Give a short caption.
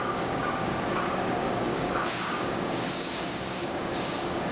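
1986 Okuma MC-50H 4-axis CNC horizontal machining center running through a dry-run cycle: a steady mechanical running noise with a faint hum.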